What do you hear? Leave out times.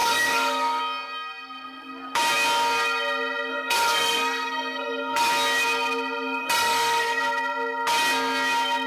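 Church bell rung full circle on its wheel, heard close up in the bell chamber.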